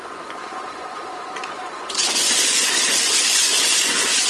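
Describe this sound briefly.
Metal clicks of a wrench and a drill chuck key.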